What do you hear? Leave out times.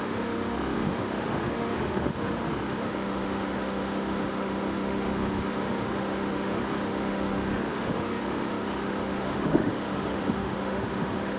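Crickets chirping in a fast, even pulse over a steady low mechanical hum.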